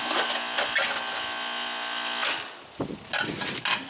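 Heat pump outdoor unit powered on with a steady electrical hum while its fan blade stays stalled, a fault the owner traces to a burned-out run capacitor. A couple of sharp knocks come about a second in. The hum cuts off suddenly about two and a half seconds in as the power is disconnected, followed by a few clicks and rustling.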